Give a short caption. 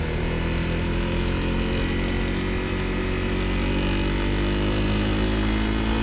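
Honda CRF250L's single-cylinder engine running under way.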